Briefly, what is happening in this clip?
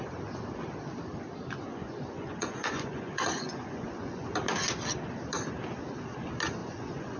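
Metal spoon and fork clinking against a plate as food is cut and scooped, about ten sharp clinks at irregular intervals.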